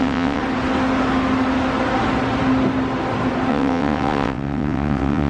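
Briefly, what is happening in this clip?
Commuter train at a station platform, running with a steady hum over the noise of the cars.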